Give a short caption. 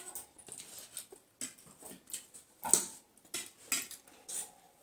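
Mukbang eating sounds: forks and spoons clicking and scraping on plates, with chewing and slurping of spicy ramen noodles, in scattered short clicks.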